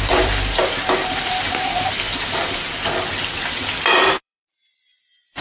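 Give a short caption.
Sliced onions, green chillies and curry leaves sizzling in hot oil in a nonstick frying pan, with a spatula clicking and scraping against the pan as they are stirred.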